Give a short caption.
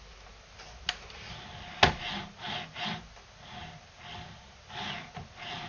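Homemade MDF CNC machine's carriage moved back and forth by hand, its bearings rubbing and rolling along the aluminium rails in short irregular strokes, with a few sharp clicks.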